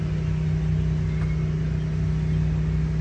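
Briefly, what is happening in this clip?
Kawasaki Ninja 400's parallel-twin engine idling steadily.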